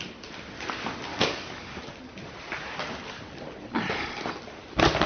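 Wrapped gift boxes and paper being handled: rustling, with a sharp knock about a second in and two louder thumps near the end.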